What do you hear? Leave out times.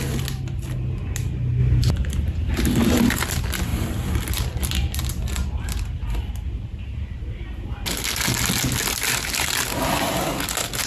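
Books being handled and set on a shelf: the plastic shrink-wrap on manga volumes and box sets crinkles, with several separate knocks as books are put down.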